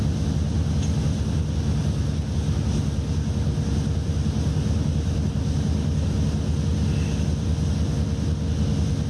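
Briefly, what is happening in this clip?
Steady low drone of a fishing trawler's engines and deck machinery running.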